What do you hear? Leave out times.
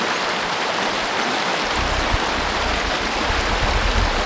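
Dry sticks being gathered and laid in a stone fire ring: scattered sharp knocks and cracks of wood on wood.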